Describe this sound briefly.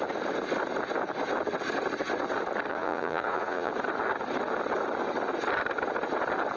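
Steady running noise of a moving vehicle: engine and road noise, even in level throughout.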